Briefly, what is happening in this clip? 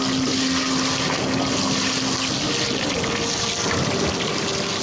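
Water trickling and splashing as manatees drink at a dock.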